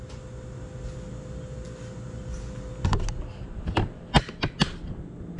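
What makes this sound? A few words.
groan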